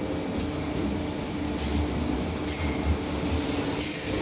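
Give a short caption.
MTR Kwun Tong line M-Train electric multiple unit running, a steady rumble with a low steady hum.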